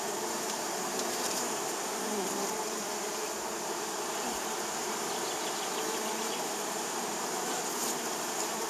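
A crowd of honey bees buzzing at their hive entrance as they fly in, land and take off, making a steady, dense hum.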